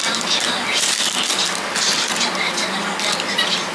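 Plastic packaging crinkling and rustling as small accessory packets are handled and opened, with background voices of other people talking.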